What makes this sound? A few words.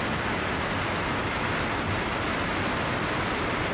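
rain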